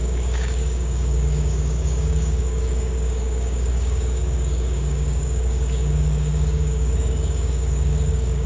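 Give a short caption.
Steady chorus of insects in tropical swamp forest, a continuous high-pitched drone.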